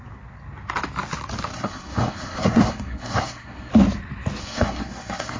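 Small cardboard boxes of espresso capsules being taken out of a shipping carton and handled: scattered taps, knocks and rustling, with two sharper knocks about two and a half and three and a half seconds in.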